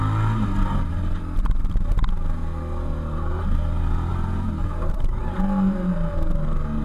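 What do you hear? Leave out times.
Suzuki SV650S K3's 645 cc 90-degree V-twin under way, its revs rising and falling again and again as the rider accelerates out of and rolls off into a run of bends, with a low wind rumble at the microphone.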